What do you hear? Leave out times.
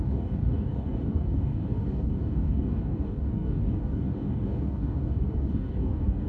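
Steady cabin noise of an Airbus A320 in flight: a constant rushing drone of airflow and engines, with a faint steady whine above it.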